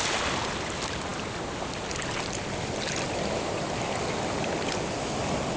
三貂角, New Taipei City - Sound of the waves
Sound of the waves
Zoom H6 XY mic+ Rode NT4
New Taipei City, Taiwan, 21 July 2014